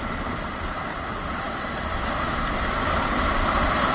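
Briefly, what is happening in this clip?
Snowboard sliding and carving down a groomed slope, the base and edges scraping and hissing on the snow, mixed with wind rushing over the action camera's microphone.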